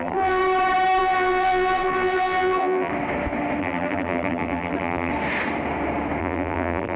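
Indian Railways locomotive sounding one long horn blast of nearly three seconds as it comes alongside the platform. The steady rumble and hum of the moving train carry on underneath and after it.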